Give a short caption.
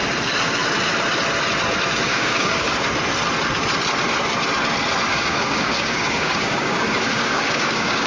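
Tractor engine running under load while driving a rear-mounted stone crusher through stony ground, a loud, steady mechanical din.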